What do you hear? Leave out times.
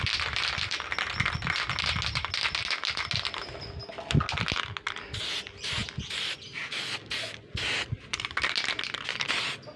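Aerosol spray paint can spraying: long stretches of hiss broken by many short sputtering bursts, with a few low rumbles among them.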